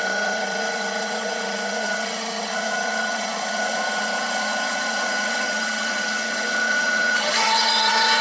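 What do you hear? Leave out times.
Ship's deck machinery running with a steady drone of several held tones.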